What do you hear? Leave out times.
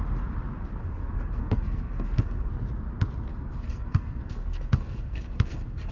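A basketball dribbled on an asphalt court.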